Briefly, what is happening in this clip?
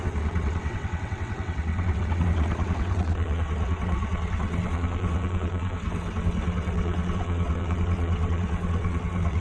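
Komatsu D20P bulldozer's diesel engine running steadily at work, its note dipping and picking up again a few times as the load changes.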